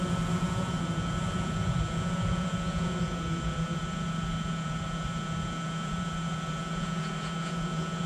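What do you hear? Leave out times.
Small DJI quadcopter's propellers humming steadily in low flight.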